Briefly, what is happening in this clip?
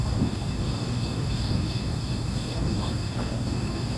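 Crickets chirping at night, several together.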